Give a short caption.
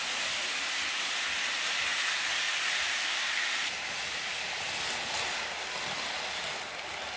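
Märklin HO model trains running on metal three-rail track.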